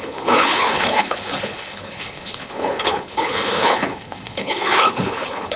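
Metal spatula stirring chicken through thick masala gravy in an aluminium pot, scraping along the pot and knocking against its sides with irregular clicks.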